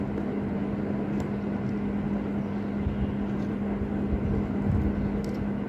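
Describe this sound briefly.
Steady low mechanical hum throughout, with a few faint, scattered small clicks from steel tweezers handling small metal parts of the watch movement.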